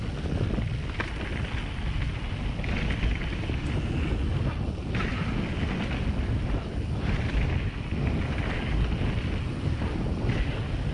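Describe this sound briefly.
Wind rushing over the microphone of a camera riding on a moving mountain bike, with the rumble of tyres rolling over a dirt singletrack trail.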